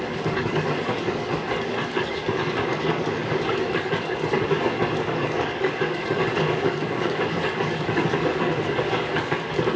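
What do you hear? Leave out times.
N-gauge model freight wagons rolling past on the track, a steady clattering rattle of small wheels over the rails.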